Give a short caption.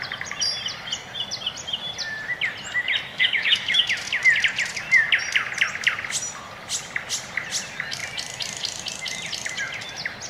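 Small songbirds chirping and singing, with many fast repeated trills.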